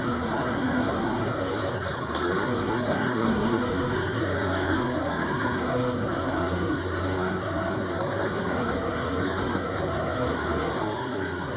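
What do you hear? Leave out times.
Polaris ATV engine running as the quad is ridden.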